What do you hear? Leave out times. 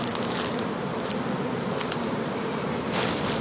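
A honeybee swarm buzzing as a steady, low hum.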